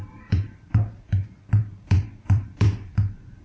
dh footsteps collection
Tapped my finger against my desk (it's wood) to make this sound.